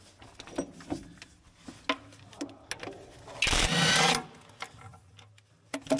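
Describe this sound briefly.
Metal tools clinking and knocking against the steel housing as bolts are worked.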